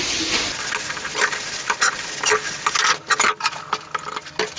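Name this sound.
sander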